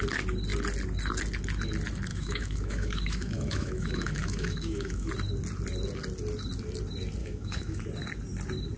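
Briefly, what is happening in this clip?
Belgian Malinois chewing a raw whole chicken, its bones crunching and cracking in irregular clicks.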